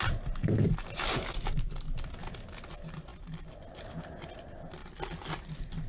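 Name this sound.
foil wrapper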